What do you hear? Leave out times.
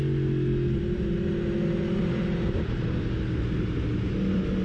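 Aprilia Tuono V4's 65-degree V4 engine under hard riding, its pitch climbing and dropping again and again as it accelerates and eases off through the bends.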